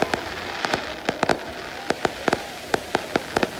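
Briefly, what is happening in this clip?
Fireworks display.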